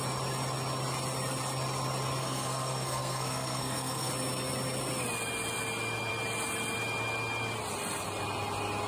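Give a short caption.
RC airplane's motor and propeller running steadily, with a thin high whine over the drone.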